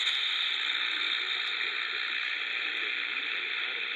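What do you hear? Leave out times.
Eton Elite Mini AM/FM/shortwave radio's speaker playing loud shortwave static, with a weak station at 13.740 MHz faintly underneath.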